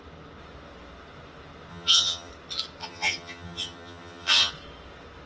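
Handling of a small plastic pill bottle: a quick run of light clicks and rattles, then one sharper, louder click about four and a half seconds in.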